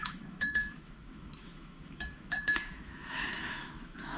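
A paintbrush clinking against a glass water jar, a handful of irregular light taps that each ring briefly at the same pitch, as the brush is rinsed between colours.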